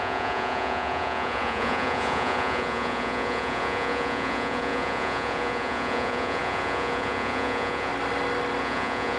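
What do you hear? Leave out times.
Diesel engine of a cabover roll-off garbage truck running steadily while parked.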